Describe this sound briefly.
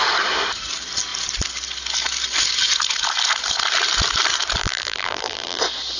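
Soda bottles being crushed in a twin-shaft shredder, played backwards.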